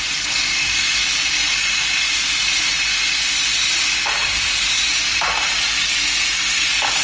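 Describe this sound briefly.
Vibratory bowl feeder running: a steady high rattling hiss of small metal parts vibrating along its spiral track and curved outlet track.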